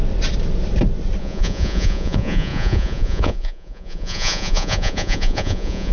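Car cabin with the engine running at a steady low rumble as the driver climbs in; the driver's door shuts with a thump about three seconds in, followed by quick rustling as he handles a hand wipe.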